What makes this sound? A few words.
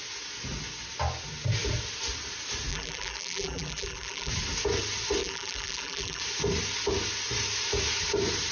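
frying meat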